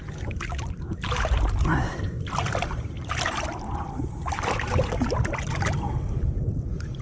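Irregular splashing and sloshing of water at the side of a small boat as a schoolie striped bass is held in the water by hand, in quick uneven splashes.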